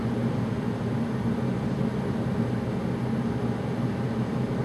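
Room heater running: a steady rush of noise with a low hum.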